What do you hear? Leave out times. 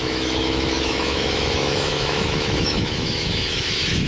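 A large flock of perched birds chattering and squeaking continuously.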